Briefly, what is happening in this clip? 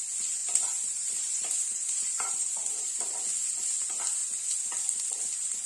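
Diced onions sizzling as they fry in hot oil in a nonstick frying pan, with a wooden spatula stirring and scraping them around the pan.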